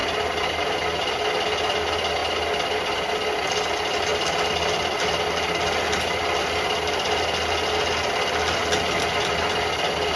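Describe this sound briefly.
Centec 2B milling machine running in horizontal mode, fast and in middle gear, its arbor-mounted disc cutter taking a cut along a metal bar. A steady mechanical running sound with constant whining tones and a low hum.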